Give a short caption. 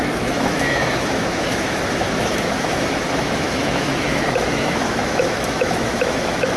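Steady rain in a city, an even hiss of falling and running water.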